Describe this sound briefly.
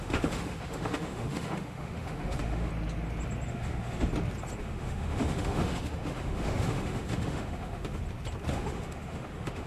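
Motorhome driving slowly over a badly potholed road, heard from inside the cab. A steady engine and road rumble runs throughout, with scattered knocks and rattles as the coach jolts through the potholes.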